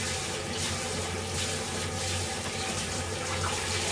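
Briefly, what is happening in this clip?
Pork slices and asparagus sizzling in a frying pan under a glass lid, a steady frying hiss broken by occasional sharp pops and crackles. A steady low hum runs underneath.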